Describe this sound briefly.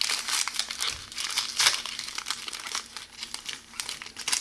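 Foil trading-card pack wrapper crinkling and tearing in irregular crackles as it is ripped open and the cards are slid out.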